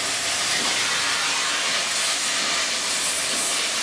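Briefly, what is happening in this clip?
Gas welding torch flame hissing steadily while a steel frame joint is welded with a filler rod.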